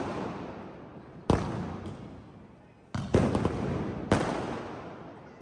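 Diwali fireworks going off overhead: about six sharp bangs at irregular gaps of one to two seconds, each trailing off in crackle that fades over the next second.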